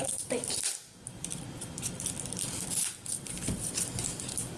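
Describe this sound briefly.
Scissors cutting into toy packaging: a run of short, sharp snips and clicks.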